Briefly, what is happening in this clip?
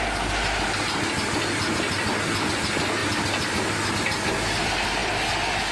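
Automatic flip-top cap assembling machine running at high speed: a steady, dense mechanical clatter with a hiss.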